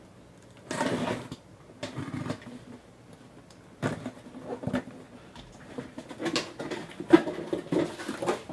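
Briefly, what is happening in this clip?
A taped cardboard case being slit open with a blade and unpacked: irregular scrapes and rustles of cardboard and packing tape, with sharp knocks as the boxes inside are handled and set down.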